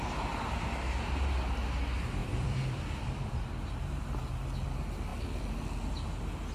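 Road traffic running past: a steady low rumble of cars, with a passing vehicle's engine hum rising and falling in the first half, and a few faint short high chirps later on.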